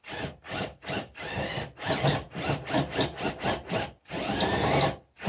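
Cordless drill run in quick stop-start bursts, a few a second with two longer runs, its motor whining as a countersink bit chatters and cuts a taper into the threaded bore of a steel spark plug shell.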